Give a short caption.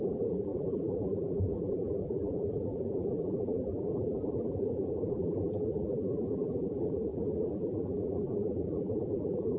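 Heavy rain as a steady, muffled rush with no breaks or changes.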